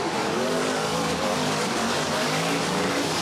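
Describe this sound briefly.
Engines of a compact car and a pickup truck racing around a dirt oval track, their pitch rising and falling repeatedly as they rev up and ease off, the sound swelling several times as they come past.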